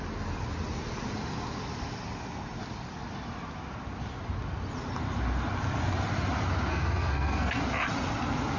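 Steady hiss of a rainy town with traffic on wet roads. A vehicle's low rumble swells about halfway through, and two short sharp clicks come a couple of seconds before the end.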